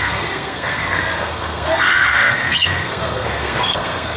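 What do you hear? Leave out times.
A flock of budgerigars chattering softly, broken by sharp calls.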